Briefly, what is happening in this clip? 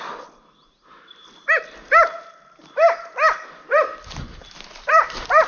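Kopay hound baying in rapid, repeated barks, a dog giving voice on a hare's trail.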